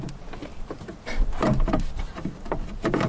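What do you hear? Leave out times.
Engine cowling of a 75 hp Mercury outboard being unlatched and lifted off: a series of clunks and knocks from the latches and the cover.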